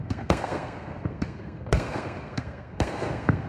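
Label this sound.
fireworks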